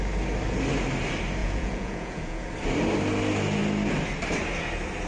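Truck engine driving the hydraulic crane of a truck-mounted knuckle-boom crane as it swings a load of bricks. The engine revs up for about a second and a half midway, then drops back. There is a short clank near the end.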